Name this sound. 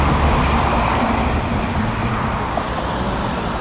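bleep and traffic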